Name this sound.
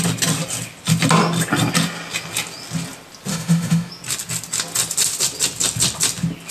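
fish scaling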